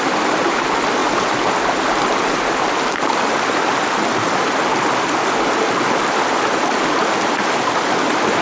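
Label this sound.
stream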